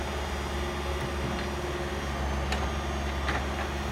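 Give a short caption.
Backhoe loader's diesel engine running steadily, its speed rising and falling as the backhoe arm digs and shifts soil.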